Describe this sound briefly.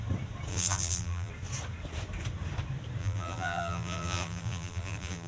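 Domestic chickens calling in the background.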